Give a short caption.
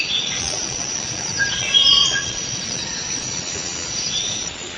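Wild birds calling and singing over a steady outdoor background hiss.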